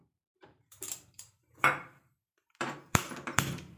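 Gas hob burner being lit: a few sharp, irregularly spaced ignition clicks until the burner catches.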